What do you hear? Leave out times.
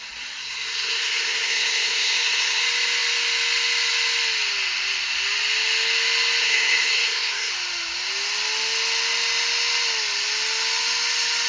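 Chainsaw running at high revs while cutting feather detail into a wooden owl carving, with a strong hiss of the chain in the wood. The engine note holds steady.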